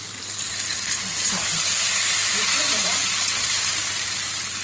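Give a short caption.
Chow mein noodles sizzling in a hot metal wok as a metal spatula stirs and tosses them with sauce.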